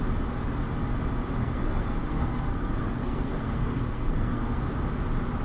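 Steady low hum and hiss of background noise picked up by the recording microphone, with no speech.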